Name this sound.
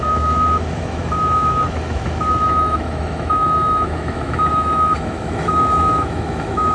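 bulldozer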